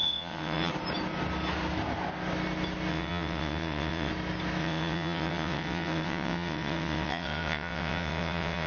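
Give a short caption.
Drilling-rig floor machinery running steadily during casing running: a loud, constant engine and hydraulic hum with a steady low tone, and a few faint knocks of steel.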